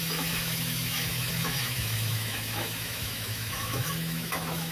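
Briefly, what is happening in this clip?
Sliced flank steak sizzling in sauce on a Blackstone flat-top griddle while a spatula stirs and turns it. A handful of sharp clacks and scrapes come from the spatula hitting the griddle.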